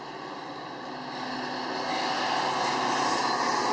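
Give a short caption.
Metra commuter train rolling across a steel girder rail bridge.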